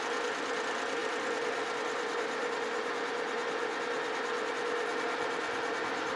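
Metal lathe running steadily, taking a light turning cut to clean up the outside of a metal workpiece held in a four-jaw chuck: a steady hum over an even hiss.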